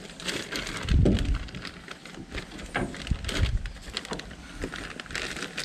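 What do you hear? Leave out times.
Scattered light clicks and taps of small metal parts being handled.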